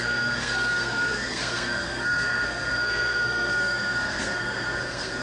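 Shinano Railway SR1 series electric train creeping slowly past, its electrical equipment giving a steady high-pitched whine of several close tones over a low rumble, with a few faint clicks.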